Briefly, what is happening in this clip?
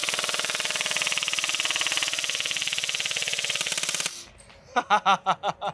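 G&G SRF 16 Enhanced Combat Machine airsoft electric gun firing full auto.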